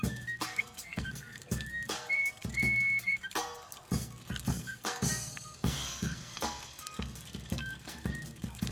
open air festival TAYBOLA: live drums + big fire
Recorded on Rode NTG-2 + Zoom H4n.
фестиваль ТАЙБОЛА: живые барабаны и большой костер, на берегу моря